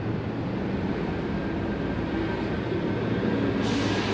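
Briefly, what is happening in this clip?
A bus engine running in street traffic.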